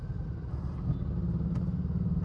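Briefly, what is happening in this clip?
Road traffic: a steady low engine and road rumble.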